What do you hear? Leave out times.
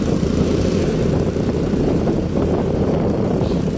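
Motorcycle engine running steadily while riding, heard from the rider's own bike, with wind and road noise over it.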